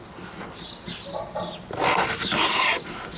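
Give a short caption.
Knife cutting peeled potatoes into chunks on a wooden cutting board: irregular sharp knocks of the blade striking the board, with crisp slicing sounds between them. Birds chirp in the background.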